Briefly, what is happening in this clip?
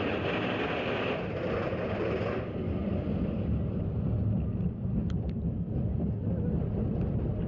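Big Thunder Mountain mine-train roller coaster running along its track, heard from on board: a steady, loud rumble and clatter of the train's wheels.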